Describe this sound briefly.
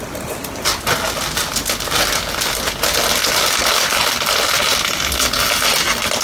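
Parcel packaging crinkling and tearing as it is unwrapped by hand.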